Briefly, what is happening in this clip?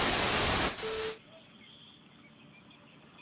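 TV-static hiss used as a video transition effect.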